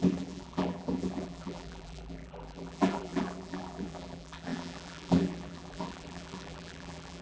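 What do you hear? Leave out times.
Hard-boiled eggs being cracked and peeled by hand: irregular clicks and crackles of breaking eggshell, a few of them sharp and loud.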